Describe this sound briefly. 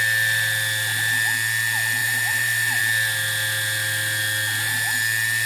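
Home-built CNC lathe at work on brass bar.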